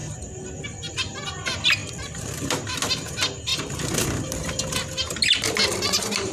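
Small cage birds: wings fluttering, with scattered light clicks and scratches, and a short high bird call about five seconds in.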